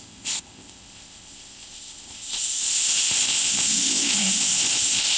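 Lesli ground spinner firework catching and burning, a loud spitting hiss of sparks that builds about two and a half seconds in and holds, with a whirring tone that rises as it spins up. A short click comes about half a second in.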